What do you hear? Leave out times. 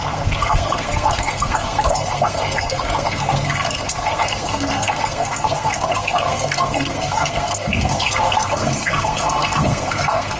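Steady bubbling and trickling of water in a crayfish tank, dense with small crackles.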